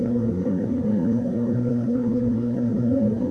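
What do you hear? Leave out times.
A steady low hum with two held tones over a faint hiss.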